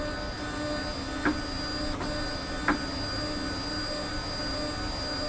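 LulzBot TAZ6 3D printer running with a steady, faint hum of fans and motors, made up of several steady tones, broken by a few soft clicks.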